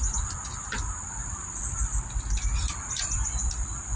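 A few faint metallic clicks and rattles from handling a Daisy Buffalo Bill lever-action BB gun between shots, over a steady high-pitched drone.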